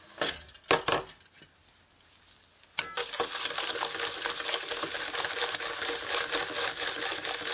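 A wire balloon whisk beating egg white and sugar in a stainless steel bowl: a fast, steady rattle of the wires against the metal, starting about three seconds in. Before it, a few separate knocks as the steel bowl is handled.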